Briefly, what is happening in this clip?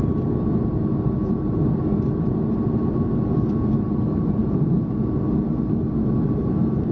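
Airbus A330-300 jet engines at takeoff power heard from the cabin over the wing.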